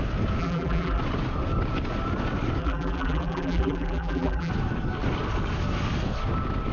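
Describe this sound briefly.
Mountain bike riding a dirt trail: tyres rolling and rattling over the ground, with steady wind buffeting on the camera microphone. A thin high tone runs through it and steps up and down in pitch.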